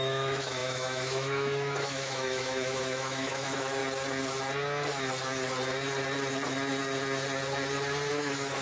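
Cordless random orbital sander starting up and running loud and steady while sanding a wooden frame, its motor pitch dipping briefly twice as it is pressed against the wood.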